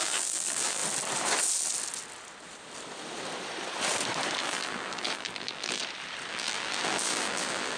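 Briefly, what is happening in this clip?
Small waves breaking and washing up a pebble beach.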